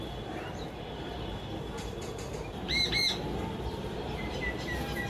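Myna giving two quick, loud arching calls about two and a half seconds in, followed by a few fainter notes near the end, over a steady low background hum.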